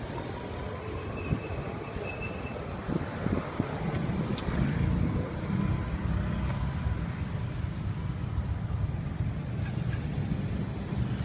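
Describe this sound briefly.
Street traffic: a steady low rumble of motor scooters, tuk-tuks and cars.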